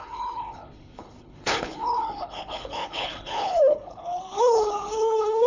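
A woman's drawn-out wailing cries, wavering in pitch, which grow into one long held moan in the second half: the cries of a badly wounded woman. There is a single sharp knock about one and a half seconds in.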